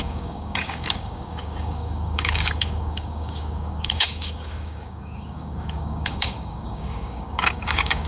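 A series of short, sharp metallic clicks from handling a CZ 75 P-01 pistol whose slide is locked back on an empty magazine: reloading and holstering, with the loudest pair of clicks about three and a half seconds in.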